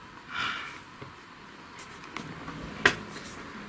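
Cardboard smartphone box being handled and slid open by hand: a short rustle about half a second in and a sharp tap about three seconds in.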